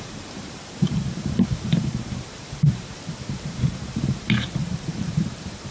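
A person eating a pancake: soft, irregular chewing and mouth sounds, with three sharp clicks about one and a half, three and four and a half seconds in.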